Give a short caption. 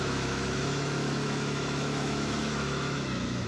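Quad (ATV) engine running hard under way, its pitch shifting up and down with the throttle.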